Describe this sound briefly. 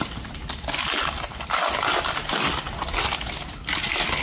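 Aluminium foil wrapper of a Milkybar white chocolate bar being crinkled and peeled open by hand.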